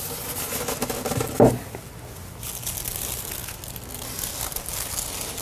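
Protective wrapping crinkling and rustling as it is pulled off a model locomotive, with one sharp knock about one and a half seconds in.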